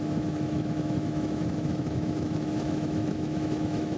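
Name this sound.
boat engine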